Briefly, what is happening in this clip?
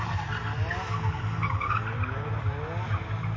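Drift car sliding with its tyres squealing, engine revving up again and again as the driver holds the slide.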